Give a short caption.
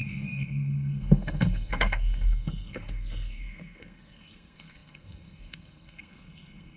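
Handling noises in a small fishing boat as a just-landed bream is taken off the hook.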